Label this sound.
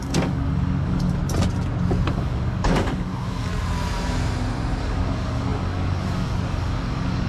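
motor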